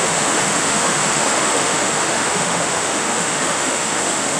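Rocky mountain stream running and cascading over boulders: a steady rush of water.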